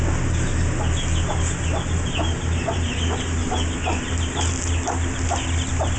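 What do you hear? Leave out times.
Baby chicks peeping.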